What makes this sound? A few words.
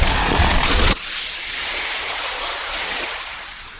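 wind and surf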